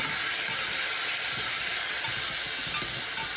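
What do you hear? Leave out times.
Frozen peas sizzling as they drop into hot ghee in a pressure cooker and are stirred with a metal ladle.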